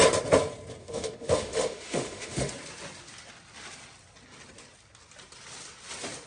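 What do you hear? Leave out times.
Thin galvanized sheet-metal vent boot rattling, scraping and flexing as it is handled and worked down into a floor duct opening.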